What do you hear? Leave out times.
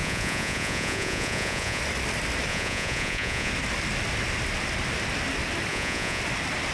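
Heavy rain falling steadily, an even hiss of rain on the street and lawns.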